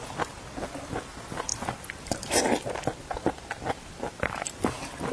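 Close-miked chewing of calcium milk biscuits soaked soft in milk tea, with many small wet mouth clicks and a louder noisy burst about two seconds in.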